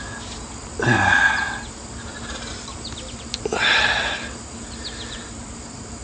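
Two soft rustles, each under a second, of a cloth rag wiping dripping oil from around a mower engine's drain plug, over a faint steady high-pitched background tone.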